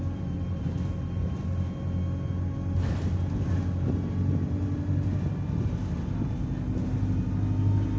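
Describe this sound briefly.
Diesel engine of a double-decker bus running under way, a steady low drone heard from the upper deck.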